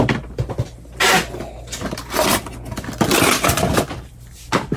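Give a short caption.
Cardboard booster box and plastic packaging being handled and pulled open: a series of short rustles, scrapes and tears.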